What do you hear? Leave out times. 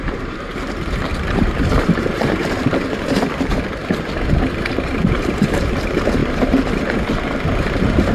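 Specialized Turbo Levo e-mountain bike rolling down a dirt forest trail: knobby tyres crunching over dirt, leaves and twigs, with the frame and parts rattling and knocking over roots and bumps.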